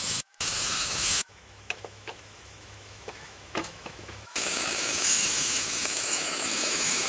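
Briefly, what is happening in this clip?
Cordless drill driving a hole saw into a steel box-section beam with cutting fluid, giving a loud, even grinding hiss in several runs.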